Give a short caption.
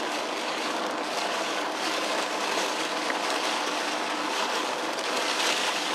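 Steady car interior noise while driving on a wet road: an engine drone under tyre hiss that swells and fades a few times.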